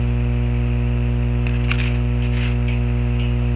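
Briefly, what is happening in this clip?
Steady low electrical hum with a stack of even overtones, with a few faint, brief soft sounds.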